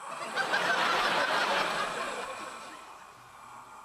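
Studio audience laughing, swelling about half a second in and then fading away.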